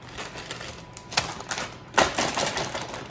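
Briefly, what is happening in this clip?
Plastic bags handled: a zip-top bag of sun-dried tomatoes and a produce bag rustling and crinkling.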